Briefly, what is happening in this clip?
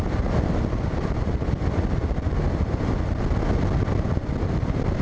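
Phoenix bass boat running at speed across open water: a loud, steady rush of wind buffeting the microphone, mixed with the outboard motor running.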